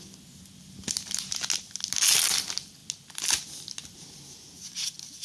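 Foil trading card booster pack being torn open and crinkled in the hands, with the loudest rasping tear about two seconds in and a sharp crackle of the wrapper near four seconds.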